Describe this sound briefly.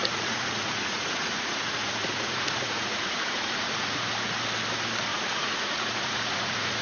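Steady rush of water from a small garden waterfall spilling over rocks into a pond.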